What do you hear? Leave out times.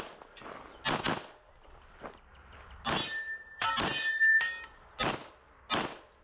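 Pistol shots fired in quick pairs, in several strings with short pauses between them.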